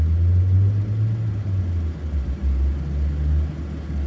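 Car engine idling with a low, steady hum while it drives a clutchless variable-displacement A/C compressor, which is commanded to partial stroke.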